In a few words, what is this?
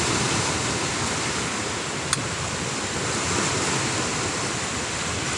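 ocean waves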